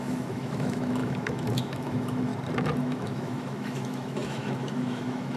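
A steady low hum in a quiet room, with a few faint clicks and taps as a hand handles things on a wooden cutting board.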